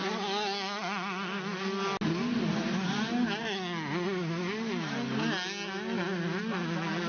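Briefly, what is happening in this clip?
Several two-stroke motocross bikes racing, their engines revving up and down over one another.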